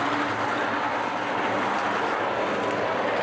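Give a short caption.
A field of dirt-track modified race cars' engines running together as a steady, loud drone, with the engine pitch rising and falling as the cars circle the track.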